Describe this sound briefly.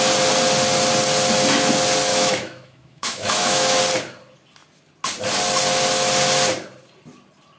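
Total TGT11236 1500 W, 100-bar electric pressure washer being tried out.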